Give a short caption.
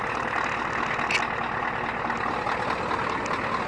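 Ford F-250 diesel engine on a cold start in freezing weather after one glow-plug cycle, running and settling into a steady idle.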